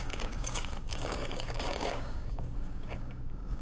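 A small plastic bag crinkling and rustling as it is handled and opened by hand, busiest in the first two seconds, then a few lighter clicks and rustles.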